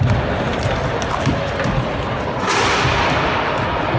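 Fencers' feet thudding and stamping on a wooden sports-hall floor during a bout, over the echoing hall noise. A single sharp, louder burst sounds a little past halfway.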